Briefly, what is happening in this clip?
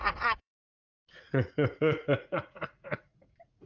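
A woman laughing hard in quick, rapid bursts.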